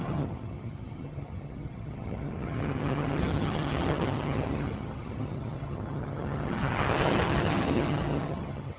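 Sea surf breaking and washing up the shore in three swells a few seconds apart, the last the loudest, with wind rumbling on the microphone.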